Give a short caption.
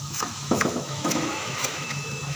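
Long metal spatula scraping and knocking against a large metal wok while shallots fry in oil, with a steady sizzle underneath and irregular clinks from the stirring.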